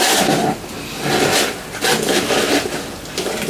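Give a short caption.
OCB Mikromatik 2 electric cigarette-tube filling machine working through its filling cycle: a few sharp clicks.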